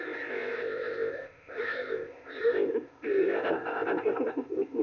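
A baby crying: a long held wail, then two short arching cries about two seconds in, then a longer wavering cry.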